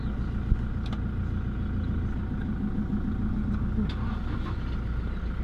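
Game-drive vehicle's engine idling steadily, with a sharp click about half a second in.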